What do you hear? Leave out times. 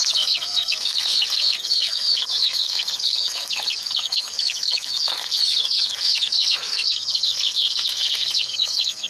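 Many chicks peeping together in a dense, continuous high-pitched chirping.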